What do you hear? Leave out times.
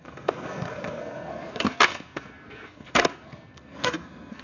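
Skateboard wheels rolling on concrete, broken by many sharp pops and clacks as the board's tail snaps and the board lands on tricks.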